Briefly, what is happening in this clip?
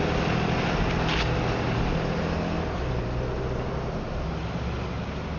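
Road traffic.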